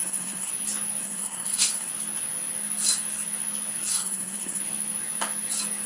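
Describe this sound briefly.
A steady high-pitched drone of night insects, with scattered soft clicks and taps as pieces of snakehead fish are handled on a wooden cutting board.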